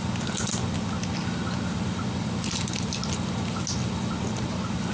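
Steel scope mount clicking and clinking as it is handled and its thumb screw worked by hand: a sharp click about half a second in, a few lighter clicks near the middle, and one more a second later.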